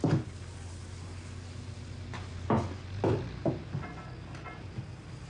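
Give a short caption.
Irregular scuffs, knocks and clicks of people moving and stepping carefully on a hard floor, about a dozen sharp ones spread unevenly, over a steady low hum.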